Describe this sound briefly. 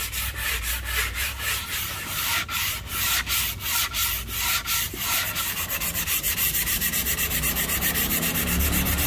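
Hand sanding of a black and white ebony axe handle with sandpaper on a round hand pad, in quick, even back-and-forth strokes.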